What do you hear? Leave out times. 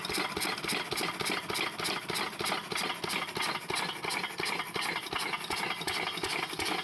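A 12 hp single-cylinder stationary diesel engine running steadily, each firing stroke a distinct knock in a fast, even beat.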